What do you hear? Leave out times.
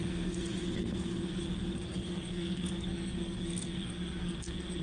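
Steady low engine hum at a constant pitch.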